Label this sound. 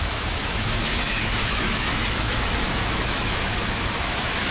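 rain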